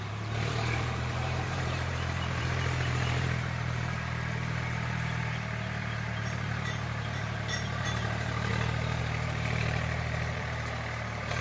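Tractor engine idling steadily with a low, even rumble, with a few faint clicks about six and a half to seven and a half seconds in.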